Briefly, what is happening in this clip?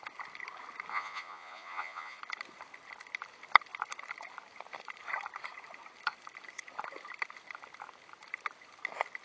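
Underwater sound on a shallow coral reef.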